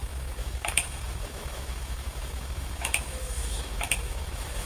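Three faint computer mouse clicks, about a second apart near the middle and end, over a low steady hum.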